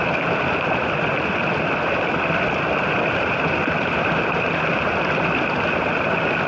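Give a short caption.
Small stream running over a low waterfall.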